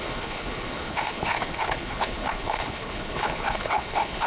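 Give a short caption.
Small knife scraping the skin off a porcini mushroom's stem.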